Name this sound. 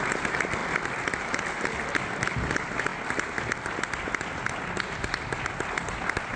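applause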